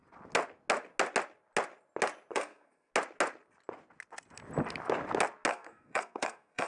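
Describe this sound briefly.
Semi-automatic pistol fired rapidly in strings of shots, many in quick pairs, with short pauses between strings.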